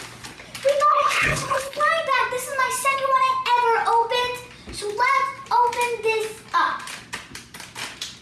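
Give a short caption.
A young girl's voice, squealing and talking on and off without clear words, with crinkling and tearing as a small blind-bag packet is opened by hand.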